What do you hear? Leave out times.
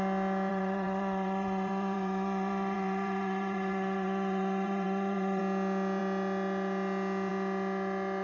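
Several boat horns sounding together in one long held blast, their different pitches blending into a steady, discordant chord.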